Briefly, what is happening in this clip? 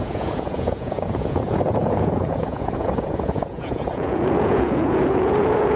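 Mercury 100 hp two-stroke outboard running at speed on a planing speedboat, with wind rushing over the microphone and water rushing under the hull.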